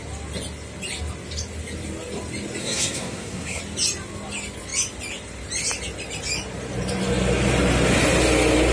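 Background noise around aquarium tanks: a low steady hum with scattered faint clicks and squeaks. A rush of noise swells up about seven seconds in and eases off near the end.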